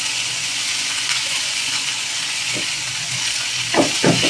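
Chopped beans, carrot and onion sizzling steadily in hot oil in a nonstick kadai while a wooden spatula stirs them, with a few louder stirring scrapes near the end.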